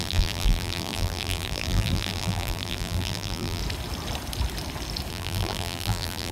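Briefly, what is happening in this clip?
Small waves lapping and trickling faintly against the stones of a loch shore.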